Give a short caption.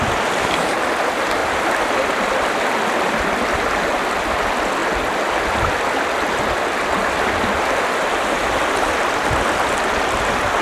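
Steady rushing of river rapids, water flowing fast over stones.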